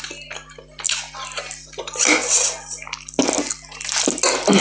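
Close-miked wet eating sounds: chewing and mouth smacks mixed with the squish of fingers working soft cooked greens into rice, in scattered sharp clicks and smacks with the loudest ones about two seconds in and near the end.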